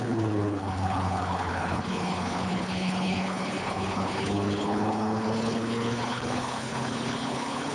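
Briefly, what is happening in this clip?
BMW E34 race car's engine at racing speed, heard from inside the stripped cabin.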